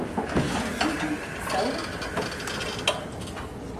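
Classroom table and chairs being shifted: a sharp knock at the start, then scattered clunks and scrapes, with low voices in the background.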